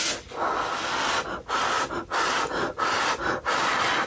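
A person blowing air onto wet acrylic paint to push it across a canvas in a Dutch pour. There are about six short, breathy puffs, each followed by a quick breath in.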